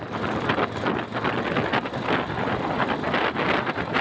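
Wind buffeting the microphone over a motorcycle's running engine as it picks up speed from about 30 to 40 km/h on the open road.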